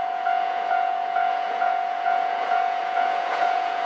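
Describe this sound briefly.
Japanese level-crossing warning bell ringing in a steady, rapid repeated ding, while a six-car KiHa 189 series diesel multiple unit passes.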